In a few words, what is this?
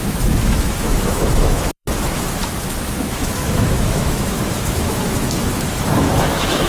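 rain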